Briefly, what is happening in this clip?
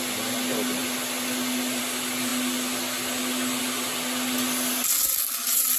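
Steady hum of a welding fume extractor with a constant low tone.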